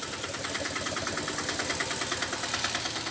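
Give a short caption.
A motor vehicle's engine running close by with a rapid, even pulse.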